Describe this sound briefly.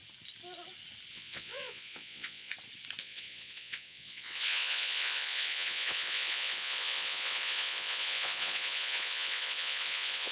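Food frying in hot oil in a pan.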